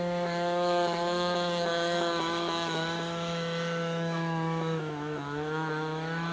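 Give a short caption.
The engine of a radio-controlled Fairchild PT-19 model plane in flight, buzzing steadily overhead.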